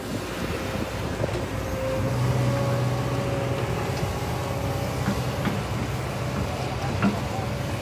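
An engine running steadily, louder from about two seconds in, with a few short knocks over it.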